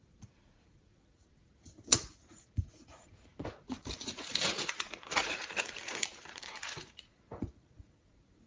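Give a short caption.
Paper sticker sheets being handled, rustling and crinkling in bursts.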